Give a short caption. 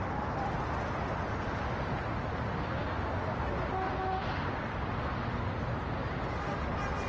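Street traffic ambience.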